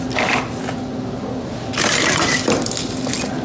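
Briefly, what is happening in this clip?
Christmas ornaments and decorations being rummaged through by hand: irregular clinks, knocks and rattles of glass ball ornaments and figurines shifting against each other, over a steady low hum.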